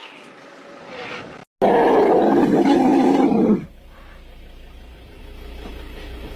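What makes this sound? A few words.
animal roar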